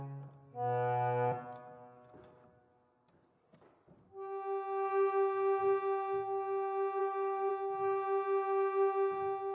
Eglise, Niévroz, France - Playing the harmonium in the church
Tech Note : Sony PCM-M10 internal microphones.